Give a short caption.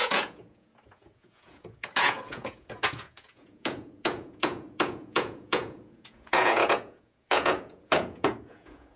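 Steel hammer blows on a pry bar and on old wooden boards as the boards are knocked and pried off the wall framing.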